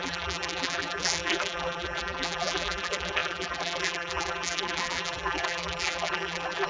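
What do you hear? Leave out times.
Shallow stream water running steadily, with small trickles and clicks of water being stirred.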